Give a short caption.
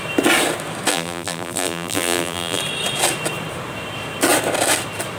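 Mothballs being crushed by hand: irregular crisp crunches, cracks and scrapes, some in quick clusters.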